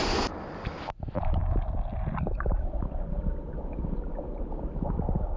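A brief hiss of moving water cuts off about half a second in. Muffled underwater creek sound from a camera held below the surface follows: low rumbling and gurgling with scattered knocks.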